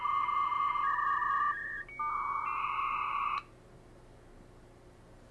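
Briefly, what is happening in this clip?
US Robotics Courier V.Everything modem's speaker playing a dial-up handshake.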